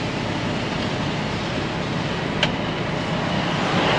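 A semi tractor's diesel engine idles steadily, heard from inside the cab as a low, even rumble. One short click comes about two and a half seconds in.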